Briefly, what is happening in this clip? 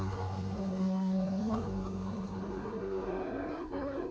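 Yamaha MT-09's three-cylinder engine as the motorcycle slows, its note gliding down and stepping in pitch.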